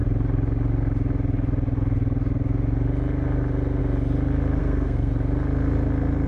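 Motorcycle engine running steadily under way, its pitch holding even.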